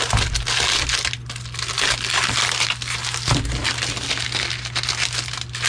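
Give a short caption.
Packaging crinkling and rustling as it is handled.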